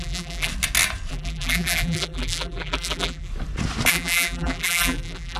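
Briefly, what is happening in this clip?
A stiff brush scrubbing muck and grime off a mountain bike's bare rear-hub driver (freehub body), in quick, irregular scratchy strokes.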